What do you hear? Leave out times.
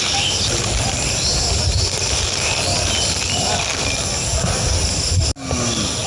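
Steady high-pitched insect chorus.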